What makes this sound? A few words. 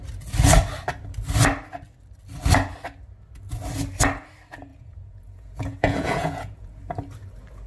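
knife chopping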